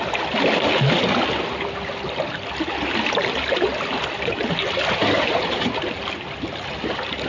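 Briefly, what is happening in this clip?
Small sea waves lapping and splashing against shoreline rocks, with water trickling and gurgling between the stones.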